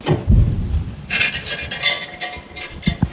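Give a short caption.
Rubbing and clicking of metal parts on a tractor-mounted branch logger's folding belt conveyor as it is handled into its upright storage position.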